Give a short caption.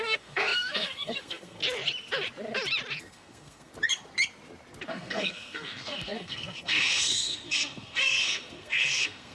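Repeated animal calls: a run of short wavering cries.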